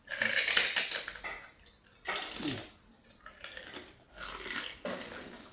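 Crisp pani puri shells being bitten and chewed, in about five separate bursts of crunching, the first and longest over a second.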